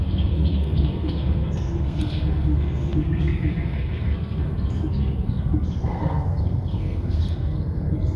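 Small birds chirping and trilling on and off over a steady low background rumble.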